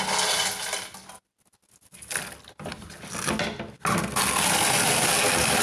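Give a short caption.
Fried, puffed edible gum (gond) being crushed in a red lever hand press with a perforated metal disc: repeated bursts of crunching, cracking and metal clinks separated by short pauses.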